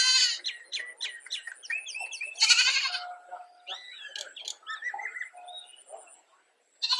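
Domestic turkeys calling: three loud, quavering gobbles, near the start, about two and a half seconds in and near the end, with shorter, softer clucks and yelps between them.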